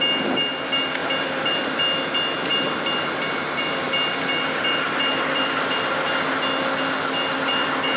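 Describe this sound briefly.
Amtrak passenger train standing at a station, its diesel engines running with a steady low hum, while a grade-crossing bell rings continuously.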